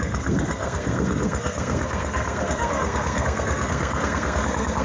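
Single-cylinder diesel engine of a two-wheel walking tractor running with a rapid, even chugging beat while pulling a loaded trailer through floodwater.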